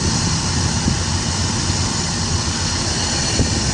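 Steady rumble and hiss on the open aft deck of a VLCC tanker: low machinery noise from the ship with wind buffeting the microphone, even in level with no single event standing out.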